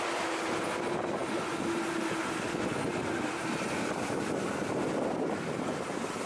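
Electric train passing, a steady rumble with a faint whine in the first half that fades out.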